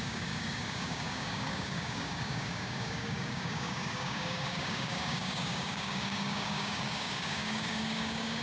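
ED4M electric multiple unit pulling away from a platform: a steady low rumble of the running train, with a faint, slightly rising whine of its traction motors.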